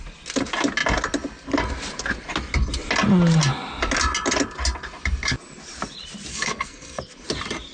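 Irregular metallic clicks and knocks of hand tools driving the mounting screws of a new seat into a tractor's cab floor. A short voice sound comes a little over two and a half seconds in.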